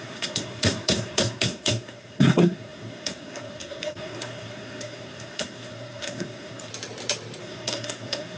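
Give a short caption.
Hand tools and metal parts clicking and knocking during motorcycle disassembly.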